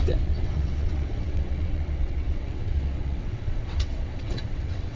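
Steady low rumble and hum of a cruise ship's machinery and ventilation inside a crew cabin, with a light tap about four seconds in.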